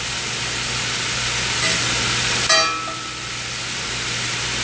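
Steady sizzling from two pans: butter melting in a cast-iron skillet and shredded cabbage frying in the pan behind it. A little past halfway comes a brief scrape of a metal fork on the skillet.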